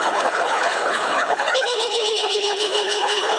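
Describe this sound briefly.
Audience laughing continuously.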